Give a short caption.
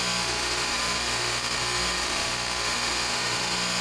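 Steady electrical hum made of many fixed tones, with a constant hiss and no other sound: the noise floor of an old silent film transfer.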